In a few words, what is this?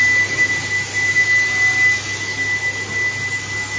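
vacuum cleaner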